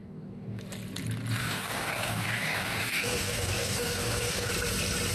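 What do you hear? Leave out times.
Water running into a plastic bowl of dried yellow split peas, filling it to wash and soak them.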